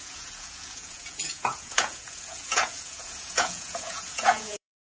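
Spice masala sizzling in oil in a nonstick kadhai while a metal slotted spatula stirs ground peanut powder into it. The spatula scrapes and knocks against the pan about six times, starting about one and a half seconds in. The sound cuts out briefly near the end.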